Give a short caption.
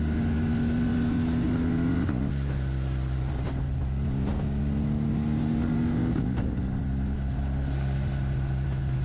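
Yamaha TDM900's parallel-twin engine pulling under load.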